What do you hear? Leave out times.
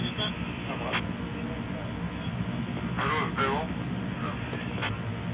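Steady rumble and hiss of a narrow-band radio channel from the Soyuz capsule during ascent, with a few faint, clipped voice fragments in it.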